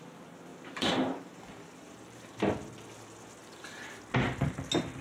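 Knocks and thumps of things being handled in a kitchen: three separate knocks about a second and a half apart, the loudest near the end, followed by a few lighter clicks.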